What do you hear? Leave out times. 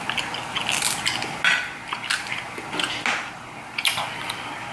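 King crab leg shells being cracked and pulled apart by hand: a scattered series of sharp cracks and crunches.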